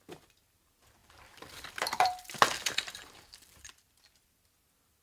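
Rubble and old pipe work clattering and clinking as debris is pulled out of a hole: a burst of knocks about two seconds in, the loudest near the middle, with one short ringing note.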